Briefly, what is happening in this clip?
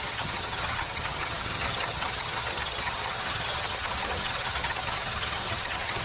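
HO scale model train running on KATO Unitrack: a steady, fast clatter of wheels and motor ticking over the plastic track and rail joints.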